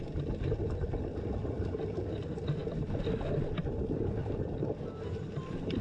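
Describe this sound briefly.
Steady muffled underwater rumble of water moving past a waterproof camera housing, with a few faint scattered clicks.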